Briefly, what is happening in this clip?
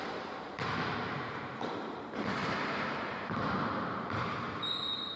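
Basketball bouncing on a wooden gym floor, a handful of separate, irregularly spaced bounces, each echoing through a large hall.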